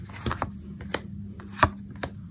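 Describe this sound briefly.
Playing cards being shuffled and handled, with many irregular sharp clicks and snaps, over a low steady hum.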